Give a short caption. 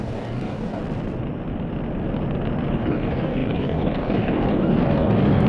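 Delta IV Heavy rocket's three liquid-fuelled booster engines at full thrust during liftoff.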